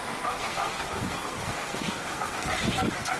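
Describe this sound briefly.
A Weimaraner panting in quick, even breaths, tired from a walk.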